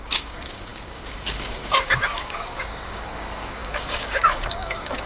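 Chickens clucking now and then, over the wet squelch and drip of a cloth bag of ground walnuts being squeezed in a bowl of water.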